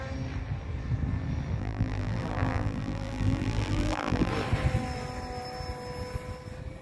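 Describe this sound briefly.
Electric SAB Goblin RC helicopter in flight: a steady whine from its motor and rotor.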